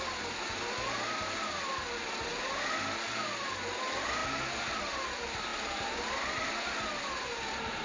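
An engine with a springless round-lobe desmodromic valve train running steadily on a test stand without its valve cover. A separate tone rises and falls smoothly about every second and a half throughout.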